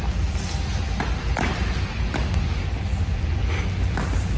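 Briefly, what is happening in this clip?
Steady low hum of a large gymnasium's room noise, broken by four short sharp knocks.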